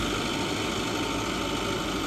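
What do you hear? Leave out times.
Vimek 870.2 forwarder's diesel engine running steadily while its hydraulic crane works.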